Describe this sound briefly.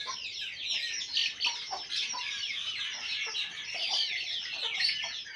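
A group of young Aseel chicks peeping constantly, many short high calls overlapping without a break.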